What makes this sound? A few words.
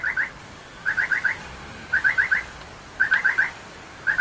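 chirping signal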